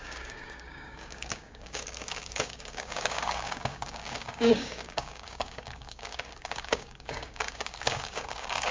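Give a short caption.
Clear plastic packaging bag crinkling and crackling as it is handled and pressed flat, a steady stream of small irregular crackles.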